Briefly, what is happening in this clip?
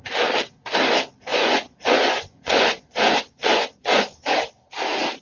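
Hair brush scrubbing through short hair lathered with shampoo.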